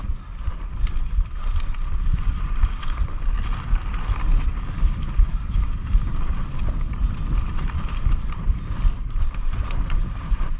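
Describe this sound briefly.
Mountain bike riding a dirt trail: steady wind rumble on the microphone over tyre noise, with scattered sharp rattles and knocks from the bike over bumps.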